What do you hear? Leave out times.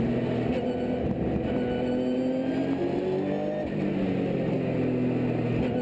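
Porsche 911 GT3 Cup race car's flat-six engine heard from inside the cockpit at racing speed. Its note climbs and falls again and again as the car accelerates, brakes and shifts through the corners.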